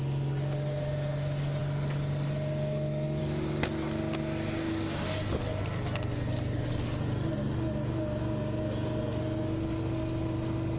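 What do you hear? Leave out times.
New Flyer D40HF transit bus's diesel engine and drivetrain heard from inside the moving bus: a steady, loud drone whose pitch drifts up and down as the bus speeds up and eases off.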